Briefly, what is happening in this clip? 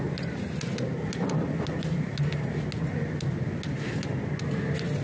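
Wrapped lollipops being handled.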